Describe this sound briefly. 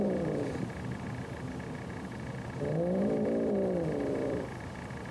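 Cat yowling during a mating mount.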